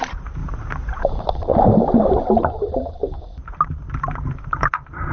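Water splashing and gurgling around a hooked fish being brought up beside a kayak, heaviest about one and a half seconds in, with a few knocks and low wind rumble on the microphone.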